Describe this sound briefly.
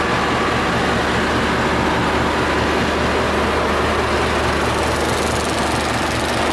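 V/Line N-class diesel-electric locomotive's EMD 12-645 two-stroke V12 diesel idling close by, a steady, even low throb.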